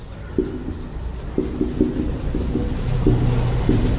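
Marker pen writing on a whiteboard: a run of short strokes, each with a faint pitched squeak, as words are written.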